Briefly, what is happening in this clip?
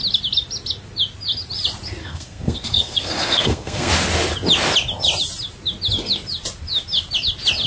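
Day-old chicken chicks peeping.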